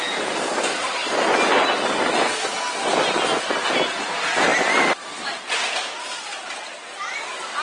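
A roller coaster's cars running along the steel track with a loud, steady clattering rumble, which cuts off suddenly a little before five seconds in.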